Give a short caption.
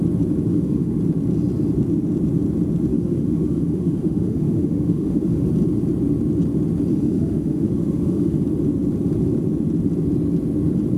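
Steady low rumble of a Boeing 737-300's CFM56-3 engines and airflow, heard inside the passenger cabin.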